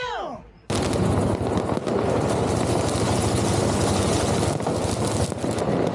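A drawn-out voice from an inserted film clip cuts off about half a second in. Then comes a dense, unbroken crackle of New Year's Eve firecrackers and fireworks going off in rapid bangs, like gunfire.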